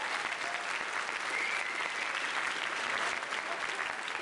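Lecture-hall audience of students clapping, a steady dense patter of many hands.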